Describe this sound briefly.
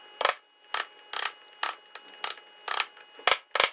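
A chisel being struck to chop out the waste of half-blind dovetail sockets in hardwood.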